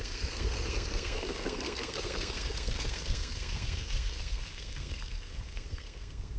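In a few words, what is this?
water splashing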